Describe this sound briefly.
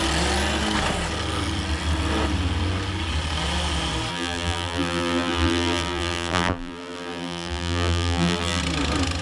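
Demolition derby car engine revving up and down, heard from inside the stripped car.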